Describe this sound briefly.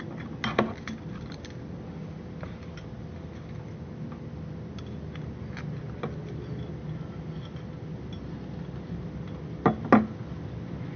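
Small metal clock parts, among them a brass geared mainspring barrel, clinking and knocking against each other and the wooden table as they are handled and set down.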